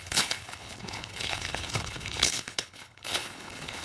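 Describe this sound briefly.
Clear plastic packaging crinkling and rustling in irregular bursts as hands pull it open and off a new handbag.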